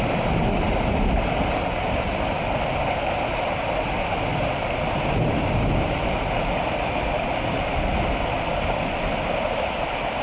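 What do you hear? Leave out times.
Small waterfall pouring through a gap in a rock ledge into a creek pool, a steady rushing and splashing of water.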